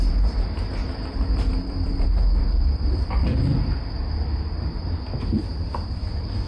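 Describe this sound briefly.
A steady high-pitched whine runs throughout, with faint shuffling and a few small knocks as puppies move about on a blanket and in a wicker basket.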